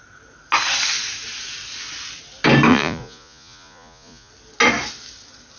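Crepe batter sizzling as it hits a hot nonstick frying pan, starting suddenly about half a second in and fading over a couple of seconds. A dull knock of cookware follows, then a sharper knock of the pan and ladle about four and a half seconds in.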